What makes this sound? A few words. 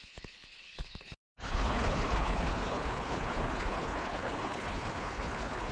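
rain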